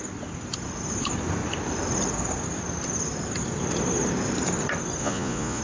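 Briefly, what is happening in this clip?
Cooked freshwater snails being sucked out of their shells.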